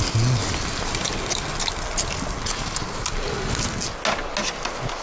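Wood fire crackling, with many small pops and scattered sharper snaps, the loudest about four seconds in.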